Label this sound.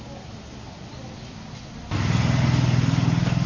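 engine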